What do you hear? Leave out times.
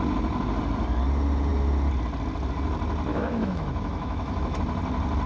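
Several sport motorcycles running and revving in slow traffic, the engine note rising and falling several times over a heavy low rumble from the bike carrying the camera.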